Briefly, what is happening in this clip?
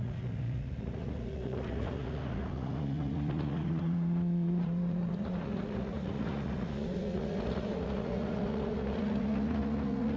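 Inline-four sport motorcycle engine running under way, with wind noise. The engine note dips briefly a few times and recovers.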